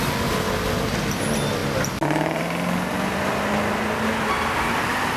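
Motor vehicle engines and street traffic noise. The sound breaks off abruptly about two seconds in and resumes as a steady engine drone that rises slightly in pitch.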